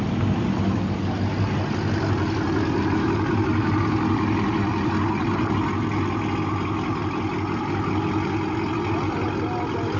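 A car engine idling steadily, with an even low note that does not rev.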